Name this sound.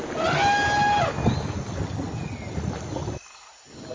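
cranes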